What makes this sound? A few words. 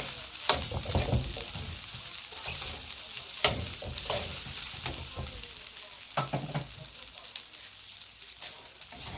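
stir-frying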